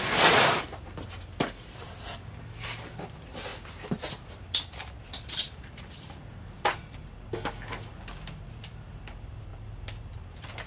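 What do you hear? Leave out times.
Paper and cardboard being handled.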